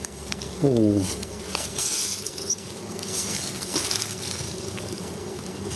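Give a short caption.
Honey bees buzzing as a steady hum. There are two short vocal exclamations from a person.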